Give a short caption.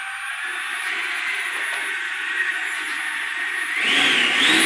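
70 mm 12-blade electric ducted fan of a foam RC jet whining steadily at low throttle.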